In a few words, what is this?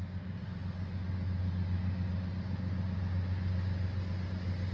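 passenger train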